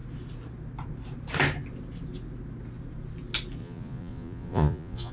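Gloved hands handling a cardboard trading-card box on a tabletop: two sharp knocks about three seconds apart, with a lighter click between them, over a low steady hum.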